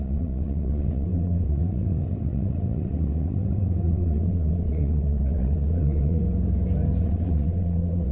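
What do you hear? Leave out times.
Articulated city bus heard from inside while under way: steady engine and drivetrain hum, with a higher tone that slowly rises and falls and faint, scattered high ticks or squeaks.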